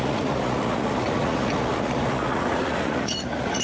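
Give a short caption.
Volvo semi truck idling steadily close by, a steady engine hum under a broad fan-like rush.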